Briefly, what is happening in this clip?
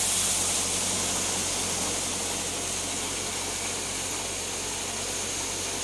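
Devta hopper-model thresher running steadily: a continuous mechanical drone with a low hum and a rushing noise.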